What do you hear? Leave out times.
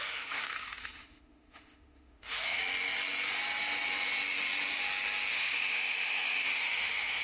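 Jigsaw cutting lengthwise along a PVC pipe, its motor and blade running with a steady whine. The trigger is let off and squeezed again several times, the motor spinning up at each restart.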